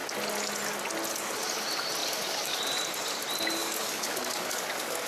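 Steady rush of stream water running into a rock pool, with a few faint high chirps over it.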